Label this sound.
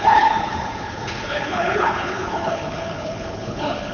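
shouting players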